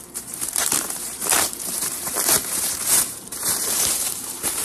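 Gift wrapping crinkling in irregular handfuls as a present is unwrapped by hand.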